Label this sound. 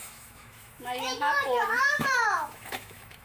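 child voice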